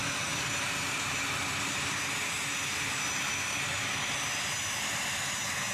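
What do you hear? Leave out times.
A Fairchild Republic A-10 Thunderbolt II's two TF34 turbofan engines running at taxi power close by, a steady rush with a high whine over it.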